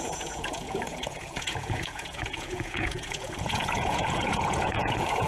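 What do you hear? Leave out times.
Scuba diver breathing through a regulator, heard underwater.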